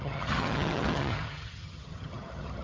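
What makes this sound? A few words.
ocean waves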